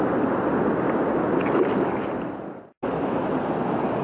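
Steady rush of a flooded river's current, with a brief splash about two seconds in as a channel catfish is let go in the shallow edge water. The sound drops out for a moment near three seconds, then the river noise comes back.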